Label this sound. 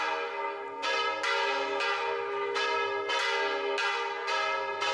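church bell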